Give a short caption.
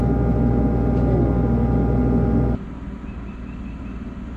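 Excavator engine running hard, heard loud from inside the cab.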